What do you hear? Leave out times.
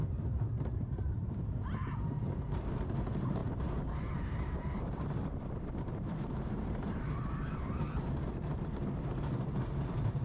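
Wooden roller coaster train rolling on its wheels along wooden track, a steady low rumble with scattered clicks.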